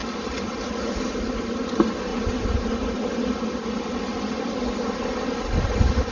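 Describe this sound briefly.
A large honey bee swarm buzzing steadily: a dense, even hum of thousands of bees clustered on a branch and a hive box.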